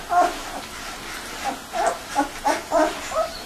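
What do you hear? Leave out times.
Thirteen-day-old puppies squeaking and whimpering in quick series of short high calls.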